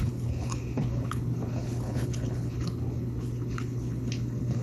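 A person chewing food with the mouth closed, with faint scattered crunching clicks, over a low steady hum.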